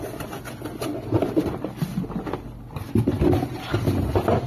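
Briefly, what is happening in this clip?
Unboxing handling noise: paper pages of a manual leafed through, plastic wrapping crinkled and a small cardboard box opened, with scattered sharp taps and knocks.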